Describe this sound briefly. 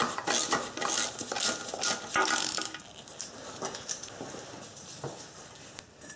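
Socket ratchet clicking in quick runs as it turns manifold nuts loose on an engine.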